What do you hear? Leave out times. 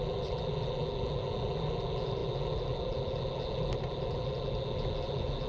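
Steady wind and tyre rumble picked up by a camera mounted on a moving road bike.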